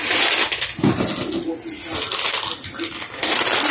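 Packaging crinkling and rustling on and off as items from the box are handled.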